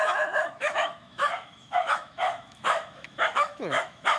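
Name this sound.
animal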